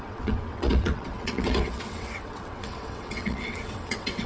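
A metal utensil clicking and scraping against a small nonstick frying pan: a few light knocks about a second in, scattered scrapes, and one sharper knock near the end, over faint steady background noise.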